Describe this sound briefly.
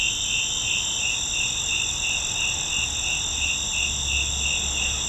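Crickets chirping.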